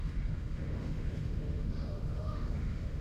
Klaipėda, Lithuania, waiting for the ferry